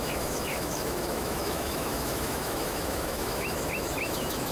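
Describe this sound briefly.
Open-field ambience: a steady background hiss under a continuous high-pitched insect trill.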